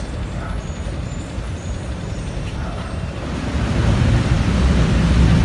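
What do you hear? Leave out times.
Road traffic noise.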